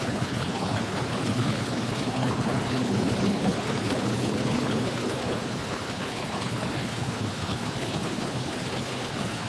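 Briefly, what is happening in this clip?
Steady rain, a constant hiss.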